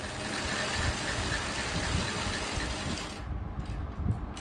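Black hand-operated sewing machine stitching a hem in curtain fabric, running steadily for about three seconds and then stopping.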